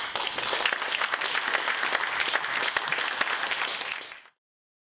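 Audience applauding; the applause cuts off suddenly about four and a half seconds in.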